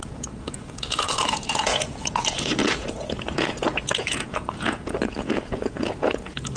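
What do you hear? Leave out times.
Someone biting and chewing a chocolate-coated ice cream bar with nut pieces in the shell: the hard chocolate coating cracks and crunches in a steady run of irregular sharp crackles, bite after bite.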